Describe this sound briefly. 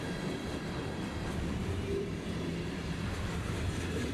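A freight train's cars rolling past at speed: a steady, loud rumble with the clatter of steel wheels on the rails.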